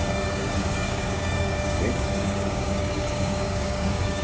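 Steady low hum of a tabletop grill's smoke extractor fan, with lamb ribs and other food sizzling on the grate.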